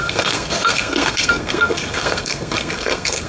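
People eating and sipping hot pork sinigang broth with wooden spoons: scattered soft clicks and knocks of spoons against bowls and plates, with slurps and chewing. One sharper knock comes about half a second in.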